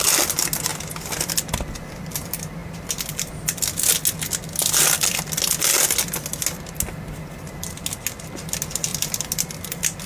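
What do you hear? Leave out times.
Foil wrappers of baseball card packs crinkling and tearing as they are opened by hand, with the cards inside being handled. The sound is a run of irregular rustles and rips.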